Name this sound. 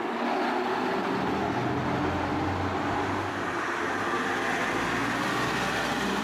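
bus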